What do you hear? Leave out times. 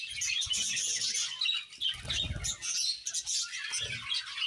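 A flock of budgerigars chattering and chirping without pause, with bursts of wing flapping as they scramble in a bunch of leaves.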